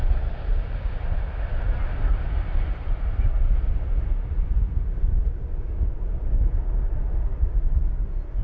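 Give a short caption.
Jet airliner's engines passing close by.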